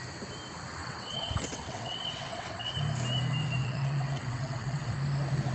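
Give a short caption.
Soft handling and creasing of origami paper being folded by hand, with a few faint clicks and low bumps against the table.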